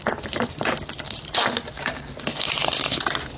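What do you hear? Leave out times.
Surprise egg's wrapper crinkling and tearing as it is unwrapped by hand.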